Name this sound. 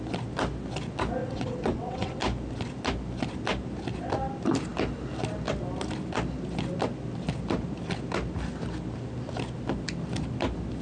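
trading cards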